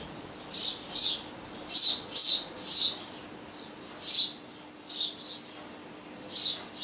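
A fork pricking through the crust of a freshly baked lemon drizzle sponge cake, making holes for the drizzle: about ten short, soft, scratchy pricks, several coming in quick pairs.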